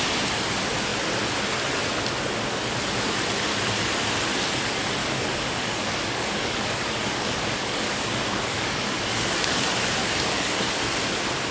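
Creek water rushing steadily over rocks, an even unbroken rush.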